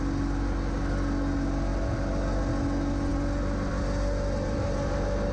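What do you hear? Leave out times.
John Deere X585 garden tractor's engine running at a steady speed with a constant hum as the tractor pushes snow with its front blade.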